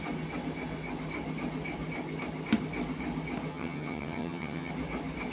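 A small motor hums steadily with a fast, even pulse. One sharp click comes near the middle.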